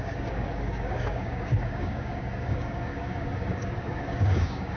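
Steady low mechanical hum, with a sharp knock about one and a half seconds in and a duller thump near the end as a metal door hinge and a cordless drill are handled against a wooden bed frame.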